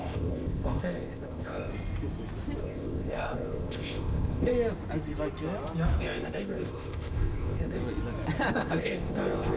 dkfrf @ mittenmang
30.05.2008: dkfrf / das kleine field recording festival @ mittenmang, corner friedel-/lenaustr. relaxed atmoshpere before the concert, funny sounds. performances by Alessandro Bosetti, Soichiro Mitsuya, Michael Northam, Ben Owen
Berlin